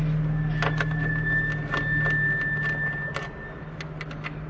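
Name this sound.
ratchet wrench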